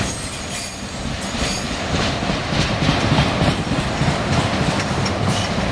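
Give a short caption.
Empty autorack freight cars rolling past on the rails: a steady wheel-on-rail rumble with irregular clicking and clatter of wheels over rail joints, and faint high wheel squeals now and then.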